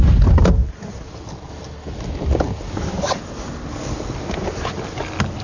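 Loud low rumble of a vehicle on the move, which stops abruptly about half a second in. A few light clicks and knocks follow.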